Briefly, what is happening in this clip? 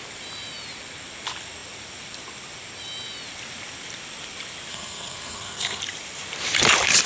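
A steady high insect drone, with a few faint clicks and two brief bird chirps.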